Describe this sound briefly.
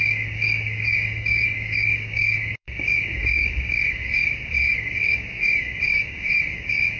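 Crickets chirping in a steady, even rhythm of high-pitched pulses.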